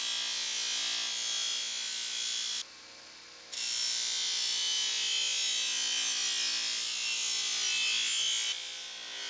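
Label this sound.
power tool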